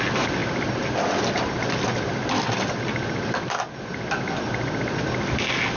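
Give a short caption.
Plastic deco mesh rustling and crinkling as it is twisted and fluffed onto a wire wreath frame, with scattered light clicks throughout.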